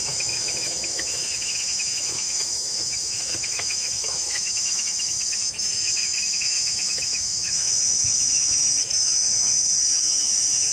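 Insects chirring in a steady, high-pitched chorus, with a faster pulsing chirp beneath it in the first half. It grows a little louder about eight seconds in.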